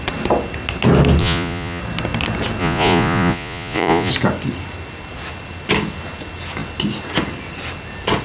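A chess game being played: wooden chess pieces clacked down on the board and the mechanical chess clock pressed, sharp single clacks every second or two, the loudest a little under four seconds in.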